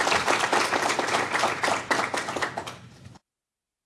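Audience applauding, the clapping thinning out and fading over about three seconds, then the sound cuts off completely.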